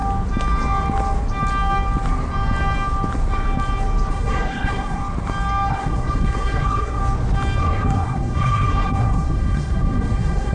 Av. Panorama, Valle del Campestre, León, Gto., Mexico - Caminando por la acera del parque panorama.
Walking down the park sidewalk panorama.
I made this recording on February 27, 2020, at 6:53 p.m.
I used a Tascam DR-05X with its built-in microphones and a Tascam WS-11 windshield.
Original Recording:
Type: Stereo
Esta grabación la hice el 27 de febrero 2020 a las 18:53 horas.
27 February 2020, 18:53